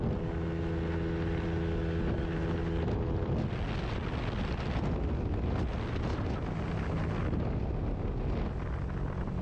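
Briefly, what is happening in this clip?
Yamaha NMAX v2 155 scooter with a CRP bolt-on pipe running under way.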